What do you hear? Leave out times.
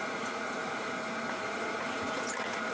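Water sloshing and splashing in a plastic tub as carbon fiber machined parts are rinsed by hand.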